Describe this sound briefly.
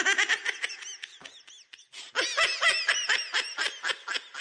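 Loud laughter in rapid ha-ha-ha pulses.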